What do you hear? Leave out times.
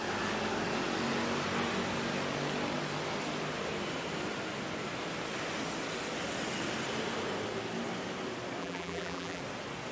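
Road traffic on a busy multi-lane city street: vehicle engines running and passing.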